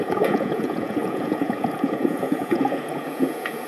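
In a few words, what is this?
scuba bubbles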